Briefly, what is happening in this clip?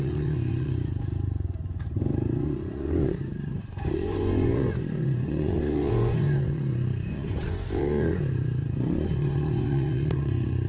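Pit bike engine being ridden hard.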